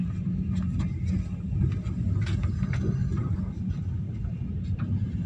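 Passenger train running at speed, heard inside the coach: a steady low rumble of wheels on rails, with occasional light knocks and clicks.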